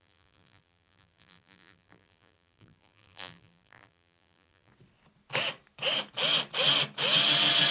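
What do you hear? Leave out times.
Electric drill boring into a wooden block with a twist bit, the motor pulsed in many short trigger bursts. A few brief blips follow.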